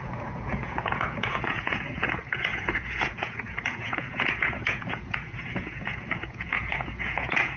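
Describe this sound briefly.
Origami paper being folded and creased by hand: crinkling and rustling, with many sharp, irregular crackles and taps as the folds are pressed down.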